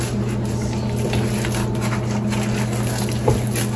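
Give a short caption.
Hands working biscuit dough, just wetted with a little buttermilk: soft pats and squishes.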